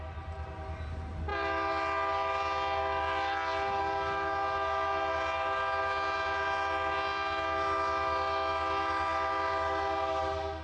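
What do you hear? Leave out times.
Diesel locomotive air horn sounding a series of blasts over the low rumble of the engine.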